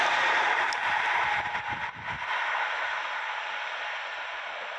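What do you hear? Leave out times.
RENFE UT-470 electric multiple unit approaching and passing.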